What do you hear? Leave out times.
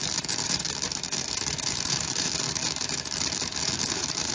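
Ground fountain firework spraying sparks.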